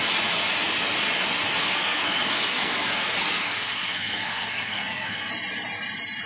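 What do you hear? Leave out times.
Steam and hot water blasting from the bottom blowdown valve of a small steam generator's boiler, which is being blown down to flush it clean.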